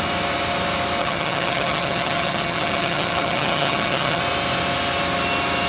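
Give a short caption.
Mazak Integrex 300-IIIS CNC lathe spindle running with a steady whine and machine hum, being ramped up in speed again.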